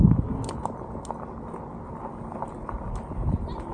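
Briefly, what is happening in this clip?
E-bike rolling along a gravel path: a steady low rumble of the tyres and riding noise.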